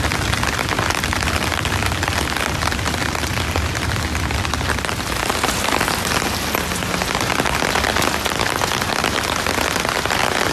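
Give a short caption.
Steady rain falling.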